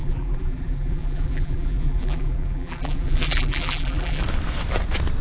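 Wind buffeting the microphone, a loud steady low rumble, with a cluster of sharp crackling clicks a little past halfway and a few more scattered, from handling the tip-up at the ice hole.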